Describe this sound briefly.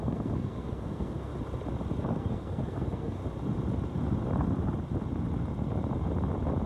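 Motorcycle under way: a steady rush of wind over the microphone mixed with engine and road noise.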